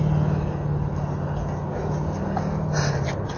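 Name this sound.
car engine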